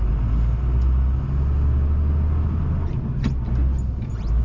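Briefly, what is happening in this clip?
A heavy truck's engine and road noise heard from inside its cab as the truck drives off on a wet road.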